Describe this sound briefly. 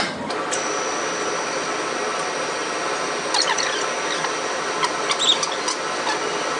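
Vertical milling machine spindle running an end mill.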